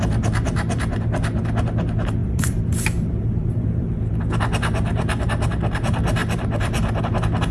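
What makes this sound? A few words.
scratch-off ticket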